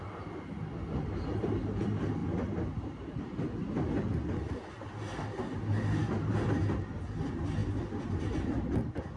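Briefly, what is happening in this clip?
Running noise inside a JR East E531 series electric train: a steady low rumble with wheels clicking over rail joints and points, as the train runs into a station.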